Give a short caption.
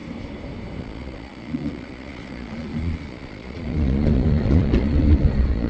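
Train running on rails.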